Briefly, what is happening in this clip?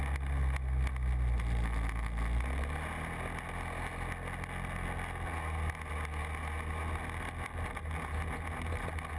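Quad bike (ATV) engine running while riding over grass tracks, with a steady low engine note.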